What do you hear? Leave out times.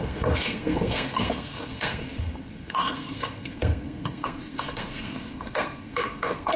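Spoon scraping and tapping inside a pot of sour cream, scooping out the last of it into a plastic tub: irregular clicks and short scrapes.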